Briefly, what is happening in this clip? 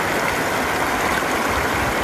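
Shallow creek rushing over and around rocks, churning where the fast, shallow flow breaks into a hydraulic jump below them.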